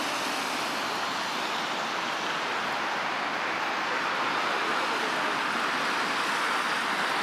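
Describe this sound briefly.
Road traffic on a wet road.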